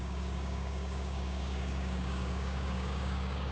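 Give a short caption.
Large farm machine's diesel engine running steadily.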